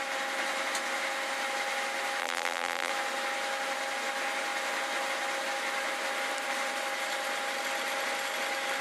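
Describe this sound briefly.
Cincinnati horizontal milling machine running, its spline cutter climb-milling splines into a 4340 steel axle shaft. It makes a steady whine of two held tones over a dense, even cutting noise; the machine is making a lot of noise.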